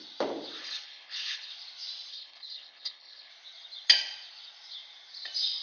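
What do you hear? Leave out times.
Kittens mewing in short, high-pitched cries again and again, with a few sharp knocks among them.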